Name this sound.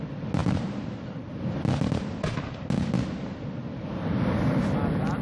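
fireworks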